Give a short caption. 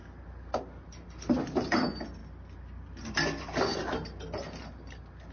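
Ratchet-type chain load binder being cranked to tension a tie-down chain.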